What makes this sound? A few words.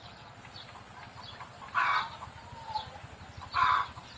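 bird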